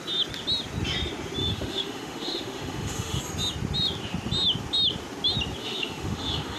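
Chick peeping: a steady run of short, high chirps, about two or three a second, over a low rumble.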